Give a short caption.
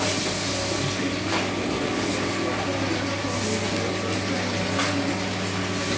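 Steady electric motor hum of kitchen equipment under a soft even hiss.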